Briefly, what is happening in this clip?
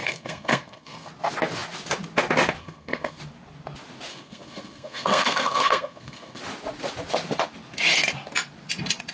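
Irregular clicks, knocks and scrapes of metal sliding-door frame rails and their plastic corner fittings being handled and fitted together, with a few louder knocks among them.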